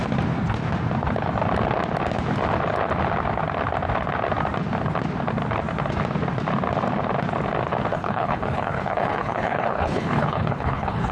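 Aerial fireworks display going off in a dense, continuous barrage of overlapping bangs and cracks, many per second.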